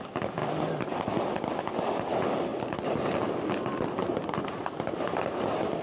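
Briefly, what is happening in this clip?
Aerial fireworks bursting: a rapid, irregular string of sharp bangs and pops throughout.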